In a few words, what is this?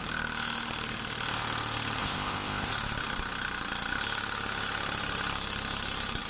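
impact wrench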